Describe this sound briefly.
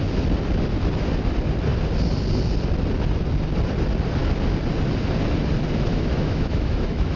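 Steady wind noise on the microphone together with a Kawasaki Ninja 1000's inline-four engine running at a constant highway cruise.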